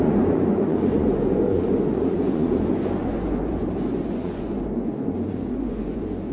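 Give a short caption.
Wind buffeting the camera's microphone.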